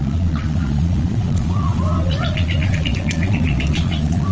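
Outdoor rural ambience of birds calling in short, arching chirps, with a fast run of high ticking chirps from about two seconds in for nearly two seconds, over a steady low background noise.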